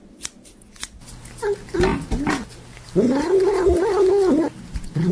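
A cat making growling meows while licking a treat from a squeeze tube, the impatient 'hangry' noise some cats make while eating. The loudest call, a little over two and a half seconds in, is drawn out for more than a second, with shorter calls before and after it.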